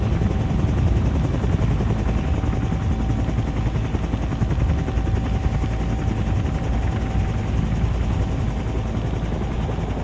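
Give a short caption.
Helicopter hovering.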